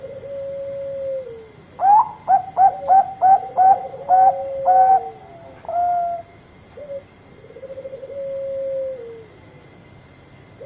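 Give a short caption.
Bangkok-type zebra dove (perkutut) cooing.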